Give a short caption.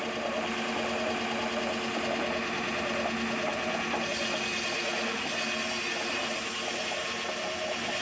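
Belt-driven circular sawmill running: a steady hum and whine from the spinning saw blade and drive belts.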